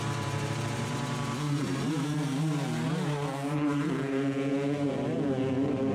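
Two-stroke 250 dirt bikes held at steady high revs on the start line, then launching and accelerating away, the engine pitch climbing and dropping repeatedly through the gear shifts from about one and a half seconds in.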